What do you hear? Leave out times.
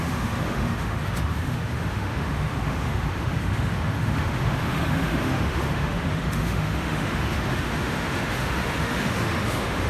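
Busy city-street ambience: steady road-traffic noise with people's voices in the background.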